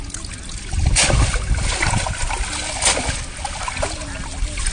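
Water splashing and sloshing as a cast net is gathered up by hand in shallow, muddy water, with louder splashes about a second in and again about three seconds in.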